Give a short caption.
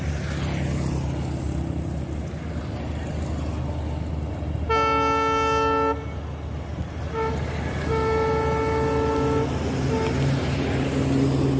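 Diesel locomotive hauling an express train slowly over a river bridge with a steady low rumble.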